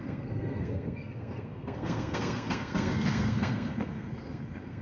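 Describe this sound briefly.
Double-stack intermodal well cars rolling past close by: a steady low rumble of steel wheels on rail with clicking over the rail joints.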